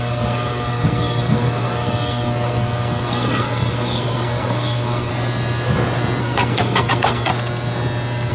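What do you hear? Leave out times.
Steady low electrical hum.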